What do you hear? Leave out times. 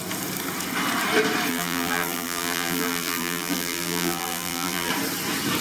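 Sliced onions and green chillies sizzling in hot oil in a large aluminium pot as they are stirred with a long metal ladle: a steady hiss.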